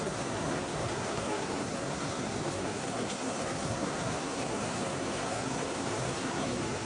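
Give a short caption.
Plastic extruder with a die-face pelletizer running: a loud, steady, even machine noise that does not change.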